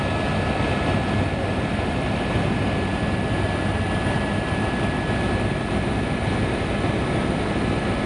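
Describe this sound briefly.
Helicopter in flight, heard from inside the cabin: a loud, steady rush of engine and rotor noise with a steady high whine.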